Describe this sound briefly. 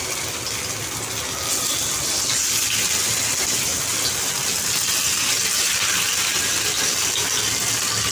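Spiral-cut stuffed rolls frying in hot oil in an iron kadai.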